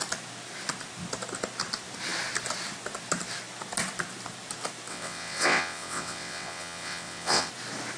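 Typing on a MacBook keyboard: irregular light key clicks, with three sharper, louder key strokes in the second half.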